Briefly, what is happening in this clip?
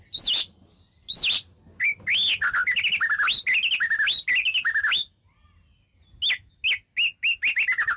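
White-rumped shama singing loudly: runs of quick, sharp repeated notes alternating with fast, varied warbled phrases, broken by brief pauses.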